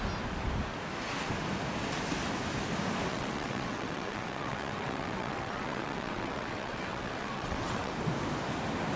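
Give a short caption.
Steady wash of choppy river water, with wind blowing on the microphone and a few low gusty buffets.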